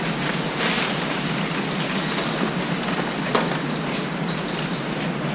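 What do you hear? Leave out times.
Rainforest insect chorus: a steady, high-pitched buzzing that shifts slightly in pitch now and then.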